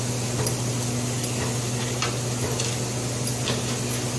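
Sabudana tikkis shallow-frying in oil on a tawa: scattered sharp pops and crackles of spitting oil, about one or two a second, over a steady low hum.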